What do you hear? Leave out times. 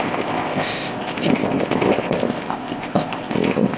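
A pug gnawing at a marrow bone: faint, irregular small clicks.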